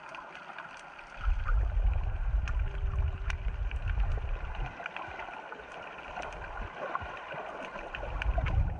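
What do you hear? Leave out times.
Underwater reef ambience heard through the camera housing: a steady crackle of sharp clicks, with low rumbling surges of water moving over the camera several times.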